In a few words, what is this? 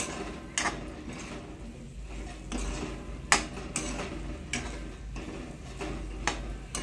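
spoon stirring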